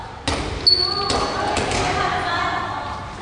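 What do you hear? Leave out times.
Dodgeballs thrown in play, bouncing and striking the hardwood floor of an echoing sports hall in a series of sharp thuds, among players' shouts.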